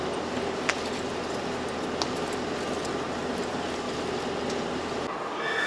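Tour coach engine idling in an underground car park: a steady rumble and hiss, with two sharp clicks in the first few seconds. Near the end the rumble drops away and a quieter background with a faint steady tone takes over.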